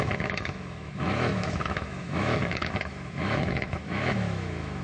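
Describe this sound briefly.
Mercedes-AMG C63 estate's twin-turbo V8 exhaust: it builds as the car accelerates in from a distance.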